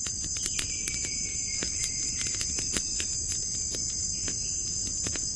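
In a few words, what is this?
cricket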